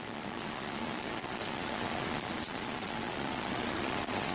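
Light metallic clinks of new steel coil clutch springs as they are handled and set onto a Honda CB450 clutch pressure plate, a handful of scattered ticks over a steady background hum.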